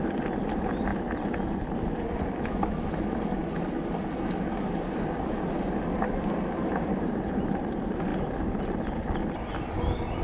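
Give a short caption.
Electric mountain bike rolling along a dirt forest track: steady tyre and riding noise with rattle, and a few sharp clicks here and there.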